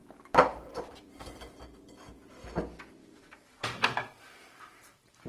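Kitchen handling noises: a few sharp knocks and clicks of containers and crockery being handled, the loudest about half a second in and a quick pair around three and a half seconds in.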